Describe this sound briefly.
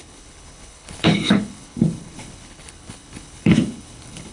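Wooden marble-run blocks and track pieces being set down on a wooden construction.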